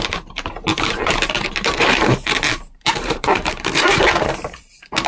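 Long latex modelling balloon being twisted and worked by hand, a quick run of rubs and squeaks from the latex. The run breaks briefly about three seconds in and again near the end.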